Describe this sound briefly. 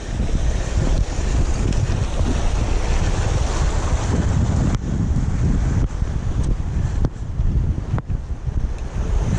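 Wind buffeting a GoPro's microphone: a loud, uneven, gusting rumble with a hiss above it, and a few scattered sharp clicks.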